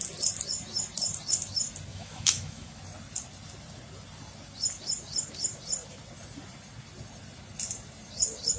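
A small bird chirping in runs of short, high chirps, about five a second, coming in three bursts. A single sharp click sounds about two and a half seconds in, over a steady low rumble.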